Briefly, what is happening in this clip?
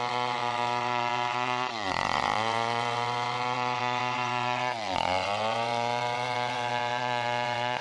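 Stihl chainsaw ripping lengthwise through a large coconut palm log, the engine held at high revs.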